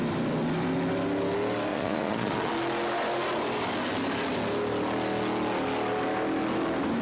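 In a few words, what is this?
race car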